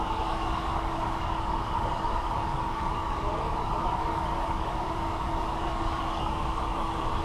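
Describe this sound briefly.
A machine running steadily with a constant hum.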